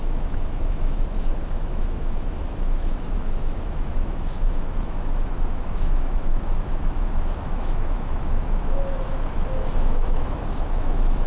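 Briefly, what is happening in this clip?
Night-time chorus of crickets: a steady, unbroken high-pitched trilling.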